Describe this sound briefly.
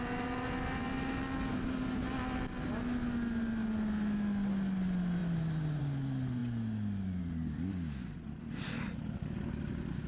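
Motorcycle engine while riding, with wind rumble on the microphone.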